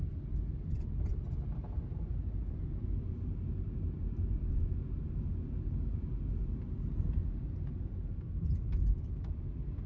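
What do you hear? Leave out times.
Car driving, heard from inside the cabin: a steady low rumble of engine and tyres on the road, with a few faint ticks.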